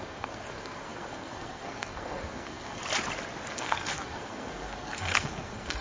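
Steady rush of flowing river water, with a few short splashes in the shallows about two and a half, three and a half, four and a half and five and a half seconds in.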